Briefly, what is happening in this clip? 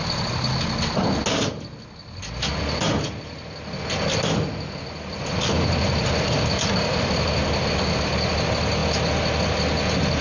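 Diesel engine of construction machinery running steadily.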